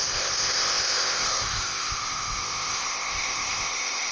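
Electric screwdriver running as it drives a screw into the buggy's plastic chassis. Its motor whine steps down in pitch about one and a half seconds in, dips again near three seconds, then runs steady until it stops.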